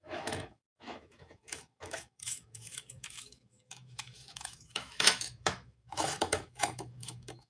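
Irregular small clicks, scrapes and rubs as hands twist and work the rim and diaphragm of a Littmann stethoscope's metal chestpiece. The sounds stop about a second before the end.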